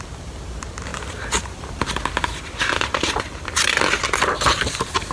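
Pages of a hardcover picture book being turned by hand: a run of faint paper rustles and flicks starting about two seconds in, loudest near four seconds.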